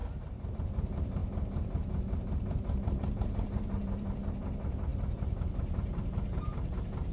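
A narrowboat's inboard diesel engine running under way at low revs, with a steady, even beat.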